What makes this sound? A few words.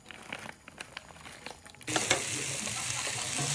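frying food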